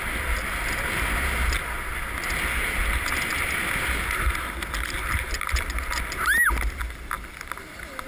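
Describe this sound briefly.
Snowboard sliding and scraping over packed snow, heard from a camera on the rider, with a low rumble of wind on the microphone and scattered clicks.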